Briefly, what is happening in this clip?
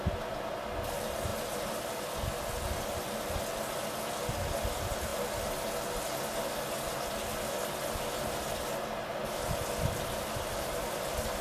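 Kitchen faucet running water at the sink, a steady rush.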